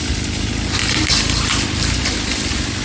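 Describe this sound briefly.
A small cedar tree cracking and crashing down through branches.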